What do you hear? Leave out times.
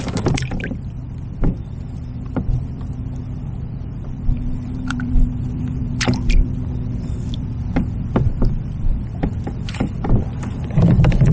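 Handling noise of a largemouth bass being unhooked in a kayak: scattered short clicks and knocks of lure, hooks and gear.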